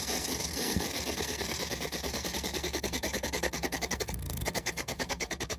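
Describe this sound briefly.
Pet hedgehog huffing with its quills raised.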